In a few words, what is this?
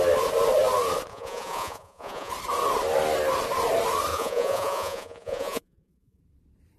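static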